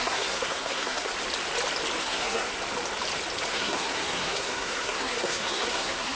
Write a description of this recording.
The Rhone is a majestic river flowing from Switzerland to a place called Delta in the Camargue area. This river is especially known for its urban course in the Rhone valley, marked by an intense industrial activity and an highly developed business using skippers by river. In Franclens village where we were, Rhone river is located upstream of Lyon, not navigable and in the forest. However it's not quiet. Contrariwise, water is dominated by the hydroelectric dams activity ; for us it's the Genissiat dam. During this recording, the Rhone underwent an enormous dump. Water violently leaves the bed. Unlike a filling, this activity establishes considerable turbulences and noise. It's a tormented atmosphere. But, at the heart of nature and although waters are very lively, it's still and always a soothing recording. Le Rhône est un fleuve majestueux prenant sa source en Suisse et débouchant dans le Delta en Camargue.